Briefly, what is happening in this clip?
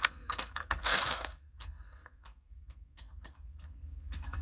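Hand-tool and hose-clamp noise while a cooling hose clamp is worked loose: scattered sharp metal clicks.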